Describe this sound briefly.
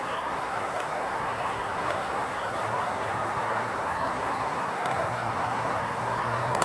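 Outdoor ambience: a steady background hiss with faint, short bird chirps now and then.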